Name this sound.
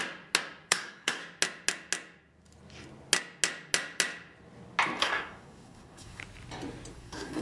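hammer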